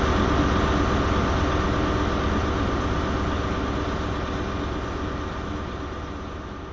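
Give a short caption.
Diesel train idling at a station platform.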